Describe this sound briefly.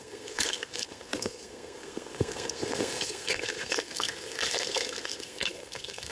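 Wood being chopped and broken by hand.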